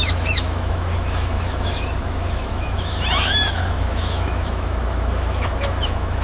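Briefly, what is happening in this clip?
Green parakeets calling.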